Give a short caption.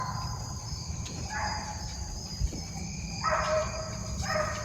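A pack of deer hounds baying in the distance while running a deer.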